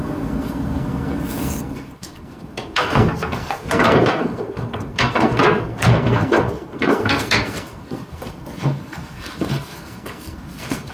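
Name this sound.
sheet metal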